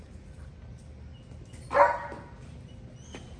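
A dog barks once, a single short bark about halfway through.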